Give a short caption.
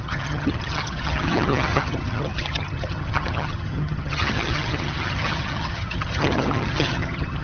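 Kayak paddle strokes in river water.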